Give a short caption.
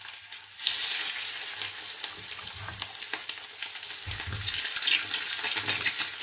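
Batter-coated king crab leg pieces frying in hot oil in a pan: a steady sizzle with crackling pops.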